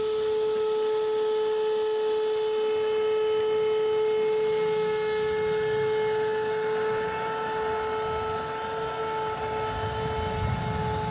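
Vacuum cleaner running steadily while vacuuming a car's interior: a constant motor whine over a rush of air.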